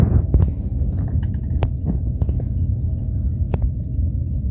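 Handling noise from a phone being set in place: a few light, scattered clicks over a low steady rumble.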